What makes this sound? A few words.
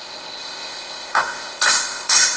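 tool strikes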